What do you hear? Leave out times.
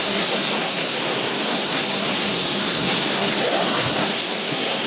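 Heavy thunderstorm downpour: rain falling steadily on a paved terrace and on the river.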